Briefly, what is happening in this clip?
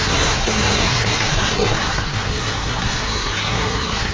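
Quad bike (ATV) engine running while riding a dirt track.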